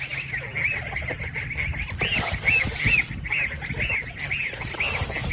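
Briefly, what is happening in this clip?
Farm poultry calling.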